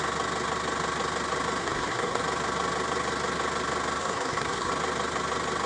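Vehicle engine idling, a steady hum that does not change.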